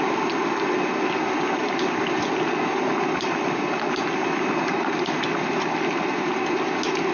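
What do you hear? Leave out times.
Broth with sotanghon glass noodles boiling in a wok, a steady bubbling hiss over a faint steady hum.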